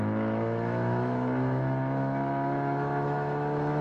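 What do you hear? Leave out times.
Two-stroke Detroit Diesel 4-53 engines heard from inside the cab under way.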